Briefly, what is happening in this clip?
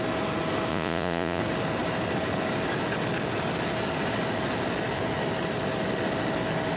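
Helicopter in level flight heard from inside its cabin: a steady rushing noise of engine and rotor, with a few steady whining tones held throughout.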